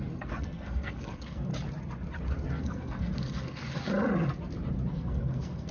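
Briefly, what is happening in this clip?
Jindo dogs and a puppy playing and panting.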